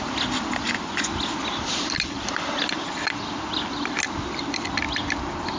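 A handful of sharp clicks and light scrapes from an adjustable spanner and a cable gland being handled and fitted together on armoured cable, most of them bunched between about one and a half and four seconds in.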